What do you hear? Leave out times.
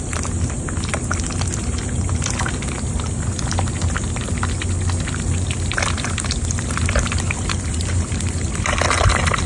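Ducks dabbling and sifting through shallow muddy water with their bills: irregular wet splashing, slurping and dripping.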